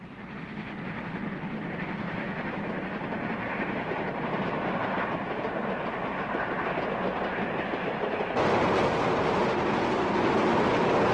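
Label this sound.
steam locomotive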